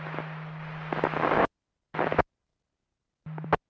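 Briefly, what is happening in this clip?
Radio scanner squelch opening on several short, noisy transmissions with no clear words: hiss and crackle over a steady low hum.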